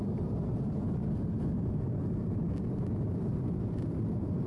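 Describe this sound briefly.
Airbus A330-200 jet engines heard from inside the cabin over the wing, running at takeoff power as a loud, steady rumble while the aircraft rolls down the runway.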